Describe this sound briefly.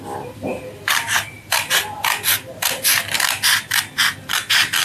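Small red-handled scissors cutting through a sheet of white paper.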